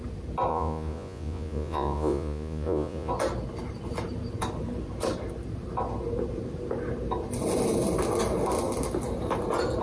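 A clock ticking slowly, about one tick a second, faint and spaced a little unevenly. A soft, broad noise swells up about three-quarters of the way through.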